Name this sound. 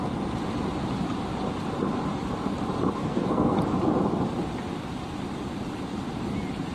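thunderstorm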